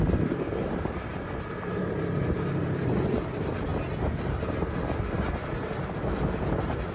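Side-by-side UTV engine running steadily as it drives along a dirt trail, with wind noise on the microphone.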